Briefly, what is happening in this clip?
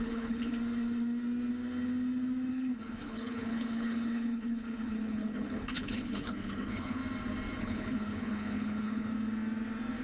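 Citroën C2 R2 Max rally car's four-cylinder engine heard from inside the cabin, pulling hard at high revs.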